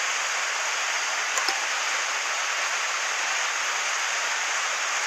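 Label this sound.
rushing water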